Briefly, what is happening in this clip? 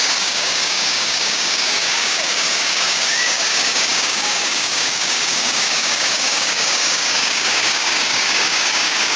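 Rushing water of the Kuang Si Falls cascades pouring over rock into pools: a steady, unbroken wash of falling water that changes level abruptly several times, louder in some stretches and softer in others.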